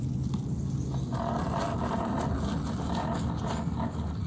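Off-road hoverboard's electric hub motors whining faintly as it rolls on pavement, the wavering whine coming in about one and a half seconds in over a low steady hum.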